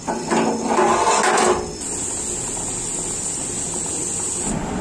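Kitchen clatter: pots and utensils knocking together for about two seconds, then a steady faint hiss.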